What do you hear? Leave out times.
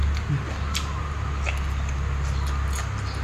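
Close-up chewing and mouth clicks of someone eating cucumber salad with rice noodles by hand: scattered short wet smacks and clicks, over a steady low hum.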